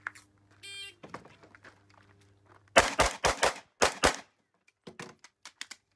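Shot-timer start beep about half a second in. About two seconds later a pistol-caliber carbine fires six rapid shots: four close together, then a short pause and two more. Faint small clicks follow near the end.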